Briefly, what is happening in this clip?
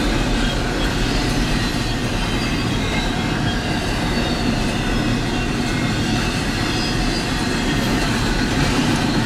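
CSX double-stack intermodal freight train's container well cars rolling past: a steady rumble of steel wheels on rail.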